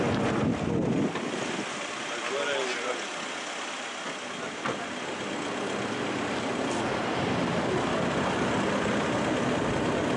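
Cars arriving on a paved forecourt: engine and tyre noise under people talking, with a single sharp knock about four and a half seconds in and the car noise slowly growing louder toward the end.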